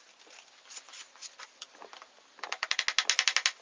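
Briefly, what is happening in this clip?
Bar clamps being fitted and tightened across a glued-up oak chair back: scattered clicks and knocks of metal clamp jaws and handles against the wood.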